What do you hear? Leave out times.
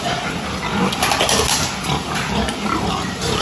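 Young pigs grunting at irregular intervals.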